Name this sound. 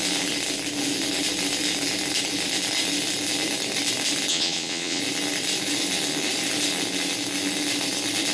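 welder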